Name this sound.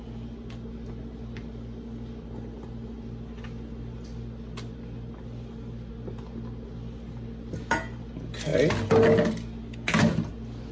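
water tap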